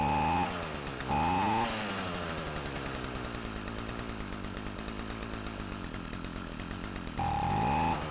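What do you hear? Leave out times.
Stihl FS45C string trimmer's small two-stroke engine being pull-started: about nine short pulls, each firing briefly.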